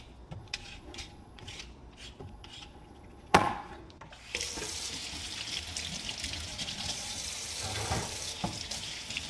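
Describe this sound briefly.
Light clicks and taps.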